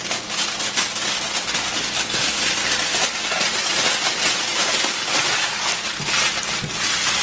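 Aluminium foil crinkling and crackling as hands fold and press it tightly around a whole eggplant, a steady run of small crackles.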